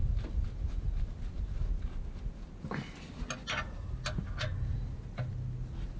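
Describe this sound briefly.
Irregular sharp metal clicks of a wrench working the oil pan drain plug loose, over a steady low hum.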